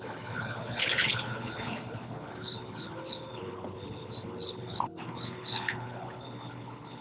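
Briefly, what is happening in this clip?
Crickets chirping.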